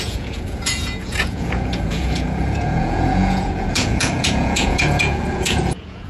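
Foundry workshop noise during aluminium pouring into steel moulds. A steady low rumble carries a quick run of sharp metallic clinks and knocks about three and a half to five and a half seconds in. The rumble stops abruptly about a second before the end.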